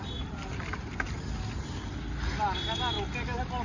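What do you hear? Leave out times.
Wind rumbling on the microphone while walking outdoors.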